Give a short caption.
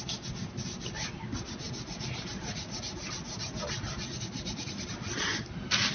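Hand and fingertips rubbing soft chalk pastel into paper in quick back-and-forth strokes, a dry scratchy swish.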